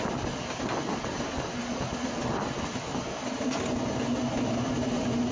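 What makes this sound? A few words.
fan guard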